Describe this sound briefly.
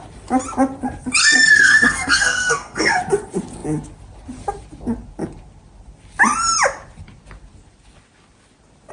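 Young Labrador puppies whimpering and squealing.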